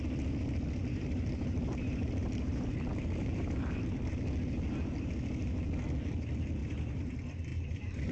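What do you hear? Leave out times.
Drag-racing car engines rumbling loudly at the starting line.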